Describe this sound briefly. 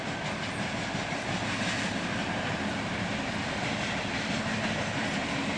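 A freight train of CSX coal hopper cars rolls past, making a steady noise of steel wheels running on the rails.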